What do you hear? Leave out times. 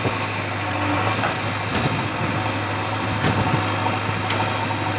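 Diesel engines of a JCB 3DX backhoe loader and a Swaraj 744 FE tractor running steadily, with a few knocks, clatter and brief high whines from the backhoe working.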